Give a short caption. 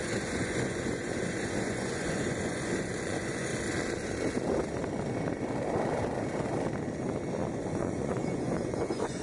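Moped running along the road, its engine mixed with steady wind rushing over the phone's microphone.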